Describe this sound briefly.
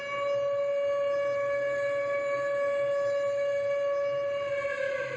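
Civil defense siren sounding one long steady wail.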